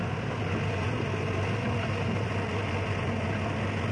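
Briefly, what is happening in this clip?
Hyundai 140-class crawler excavator's diesel engine running steadily while it digs and swings, with a few brief knocks.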